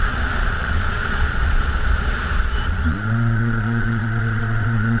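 Onboard sound of a TwinStar RC plane in flight: a rush of wind noise over a thin steady whine. About three seconds in, its electric motors spool up with a rising hum that settles into a steady tone.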